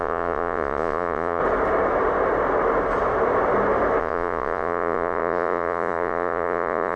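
Steady hiss of HF band noise from an amateur radio receiver with no station transmitting, heard through a Vertex external speaker. The sound is narrow and muffled, cut off above the voice range by the receiver's filter.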